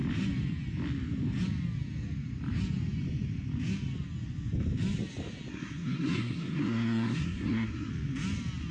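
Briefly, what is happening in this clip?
A full field of motocross bikes idling and revving at the starting gate, many engines overlapping in a dense, continuous drone, with throttles blipped up and down again and again.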